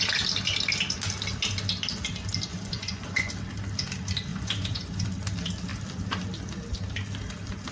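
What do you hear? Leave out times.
Medhu vadai (urad dal batter fritters) deep-frying in hot oil: a loud sizzle and crackle as a vadai goes into the oil, settling to a softer steady fizz with scattered pops.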